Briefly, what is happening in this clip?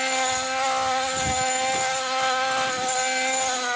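Husqvarna 128R two-stroke petrol brushcutter running at high revs.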